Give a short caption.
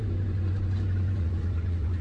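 Bugatti Chiron's quad-turbo W16 engine idling with a strong, steady low hum.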